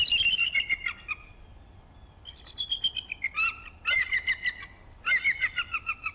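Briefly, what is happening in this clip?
A pair of bald eagles calling: a string of high, falling chittering calls.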